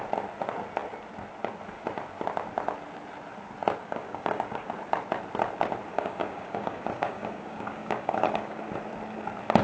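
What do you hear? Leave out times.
Distant aerial fireworks display: shells bursting in a rapid, irregular run of bangs and crackles.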